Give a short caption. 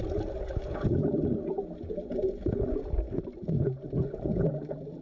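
Underwater sound picked up by a submerged camera: muffled water movement from swimming divers, with many small crackling clicks.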